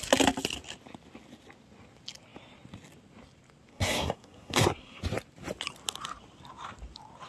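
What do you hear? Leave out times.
Close-up eating sounds of a crunchy snack: a run of crisp crunching bites and chewing.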